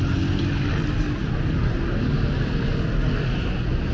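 City street traffic: cars and motorbikes running and passing, a steady low rumble without breaks.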